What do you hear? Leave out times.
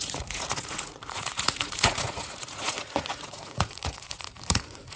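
A plastic DVD case being handled and slid out of its cardboard slipcover, with scattered knocks and clicks.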